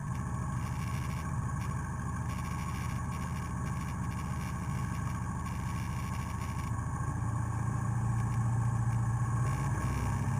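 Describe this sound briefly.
Single-engine Cessna's piston engine and propeller, heard from inside the cockpit while taxiing on grass. Engine speed falls and rises with the throttle.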